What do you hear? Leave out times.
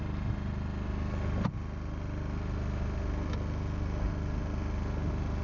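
A small engine running steadily on a fishing boat.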